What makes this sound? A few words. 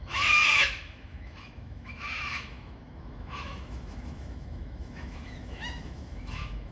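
cockatoo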